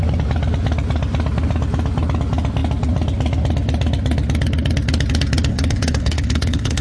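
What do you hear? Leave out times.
2003 Harley-Davidson Softail Deuce's fuel-injected Screaming Eagle 95-inch V-twin idling through Vance & Hines exhaust with a deep, even pulse.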